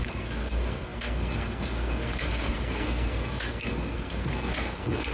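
Scattered light clicks and rattles of plastic multimeter test leads being handled and plugged into a terminal on a component test box.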